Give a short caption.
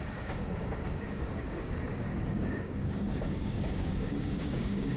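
Passenger coaches of a steam-hauled heritage train running along the line: a steady rumble, with the wheels clicking over rail joints.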